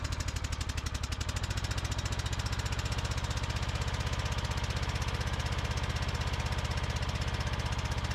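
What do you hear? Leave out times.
Air-cooled engine of a Craftsman snowblower starting.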